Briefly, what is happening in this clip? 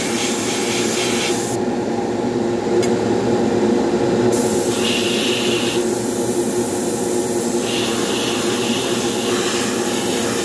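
Siphon-feed airbrush hissing as it sprays paint onto a brass model locomotive part, over the steady hum of a spray booth exhaust fan.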